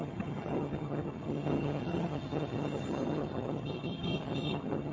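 Wind buffeting the microphone and road noise while riding a motorcycle in traffic, with a high-pitched vehicle horn giving a quick string of short beeps about three and a half seconds in.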